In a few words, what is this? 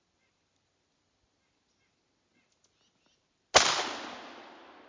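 shotgun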